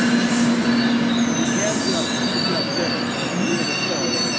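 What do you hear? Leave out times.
GO Transit diesel-hauled commuter train pulling into the station.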